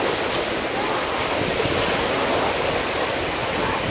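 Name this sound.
ocean waves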